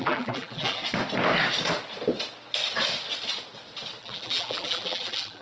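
West Highland White Terrier puppies playing, their claws clicking and scrabbling irregularly on a wooden floor, with an occasional puppy whimper.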